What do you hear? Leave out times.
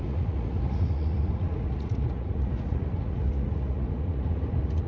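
Lorry in motion heard from inside its cab: a steady low drone of engine and road rumble, with a few faint clicks.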